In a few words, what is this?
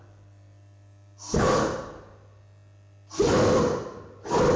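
gas burner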